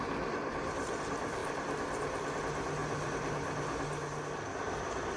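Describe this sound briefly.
A metal lathe starts up and runs steadily while a drill bit held in the tool post is fed into a spinning 3-inch bar.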